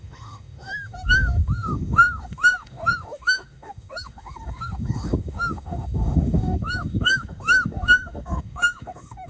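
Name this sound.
puppy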